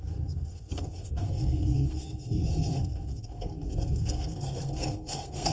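Rope rubbing and a weight scraping down inside a brick chimney flue as it is lowered, an uneven low rumbling scrape that rises and falls.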